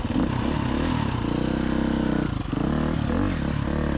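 Dirt bike engine revving under load, its pitch rising and falling with the throttle, with a brief drop about two and a half seconds in.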